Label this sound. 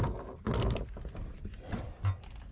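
fan motor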